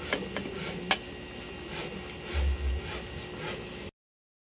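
Cooked penne tipped from a bowl into a pan of cream sauce, with a few light clicks and one sharp clack of dishware about a second in, and a couple of low thumps near three seconds. The sound cuts out abruptly about four seconds in.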